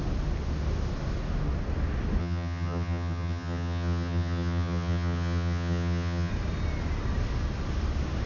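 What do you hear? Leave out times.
Steady wind rumble on the microphone of a car-mounted GoPro, over the noise of the car moving through street traffic.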